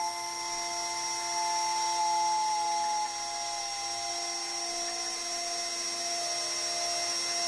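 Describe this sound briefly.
Vevor water-cooled CNC router spindle running at about 20,000 RPM with a steady whine.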